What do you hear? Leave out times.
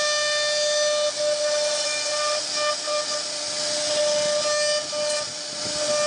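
CNC router spindle running with a steady high whine as its bit carves relief patterns into a wooden door panel, over a constant hiss of cutting.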